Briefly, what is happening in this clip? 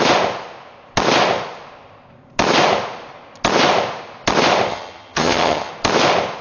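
A 5.7×28mm semi-automatic pistol fired in slow, aimed single shots.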